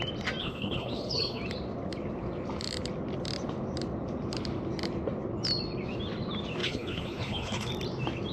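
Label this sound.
bird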